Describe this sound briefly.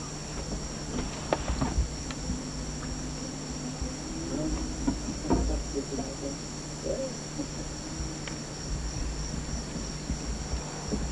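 Steady high insect chorus with calls from an oropendola colony at its hanging nests.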